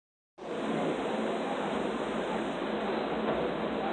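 Steady, even rushing background noise of a bar room, cutting in about half a second in after a brief silence.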